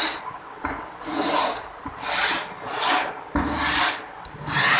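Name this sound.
chalk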